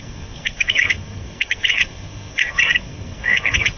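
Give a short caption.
Male quail calling.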